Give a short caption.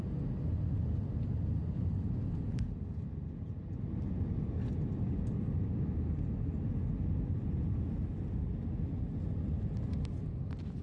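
Steady cabin noise inside an Airbus A320-232 on final approach: a low rumble of its IAE V2500 engines and airflow over the fuselage, with a faint steady hum.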